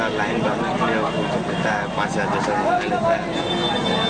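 Indistinct conversation between men, muffled as picked up by a hidden camera, over a steady background noise. A thin high whine comes in near the end.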